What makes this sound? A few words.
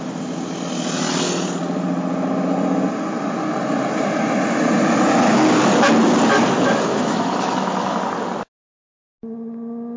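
truck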